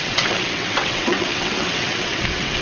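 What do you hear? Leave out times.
Italian sausages sizzling as they brown in a metal frying pan, with metal tongs clicking against the pan again and again as they are turned.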